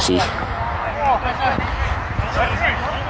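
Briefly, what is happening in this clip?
Several short shouted calls from voices out on the field.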